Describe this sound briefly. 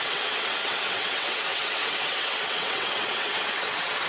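Steady cabin noise of a small helicopter in cruise flight: an even rushing of engine, rotor and airflow that holds level without rising or falling.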